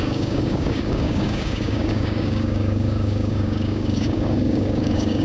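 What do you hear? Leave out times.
ATV engine running at a fairly steady speed while riding, with scattered knocks and rattles from the machine over rough ground.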